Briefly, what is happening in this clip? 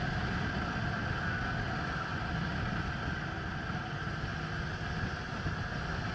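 Suzuki GSR600's inline-four engine running hard on a track lap, its pitch slowly rising and falling with the revs, under a steady rush of wind noise.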